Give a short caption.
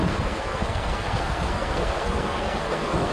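Shallow mountain river rushing steadily over rocks.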